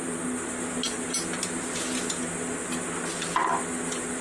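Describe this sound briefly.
Steel hand tools clinking against a Mini flywheel puller as a wrench works the puller's bolts.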